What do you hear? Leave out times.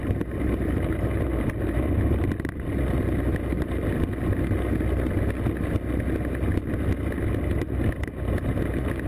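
Classic two-stroke scooter engine running steadily at riding speed, heard from on board. Wind buffets the microphone, and the tyres rattle over loose gravel with many small knocks.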